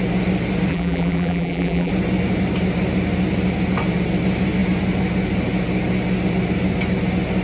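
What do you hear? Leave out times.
Vegetables sizzling as they are stir-fried in a pan, stirred with a wooden spatula that clicks against the pan now and then, over a steady low hum.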